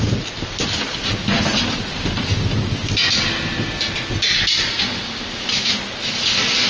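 Steel silo wall plates being bolted together: irregular metal clanking and knocking, with louder sharp hits about three, four and a half and six and a half seconds in.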